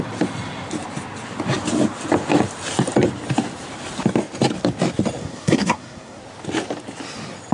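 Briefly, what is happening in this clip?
Irregular clicks, taps and knocks of hands and a pry tool working a car's plastic pillar trim cover and seat belt hardware.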